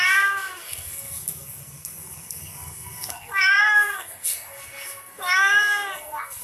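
Young domestic cat meowing four times, short arched meows with pauses between them, the last one cut off at the end.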